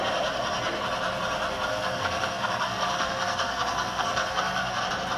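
A model train running along the layout's track, a steady mechanical running noise with no breaks.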